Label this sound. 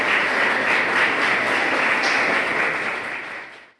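audience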